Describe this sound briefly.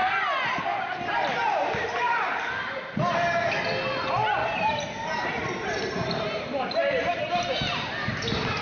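A basketball dribbled and bouncing on a hardwood gym floor among overlapping shouts from players and spectators, all echoing in a large gymnasium.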